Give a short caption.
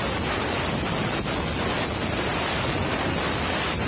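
Clear Water CUT40B self-blowing plasma cutter, air supplied by its built-in compressor, cutting slowly through thick steel: a loud, unbroken rushing hiss of the arc and air jet with a steady high-pitched hiss on top.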